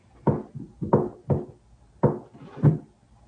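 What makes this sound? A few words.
pie dough handling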